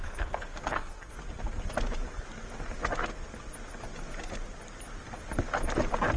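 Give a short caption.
Mountain bike riding down a rocky trail: irregular knocks and rattles as the tyres and frame jolt over stones, with wind rumbling on the microphone.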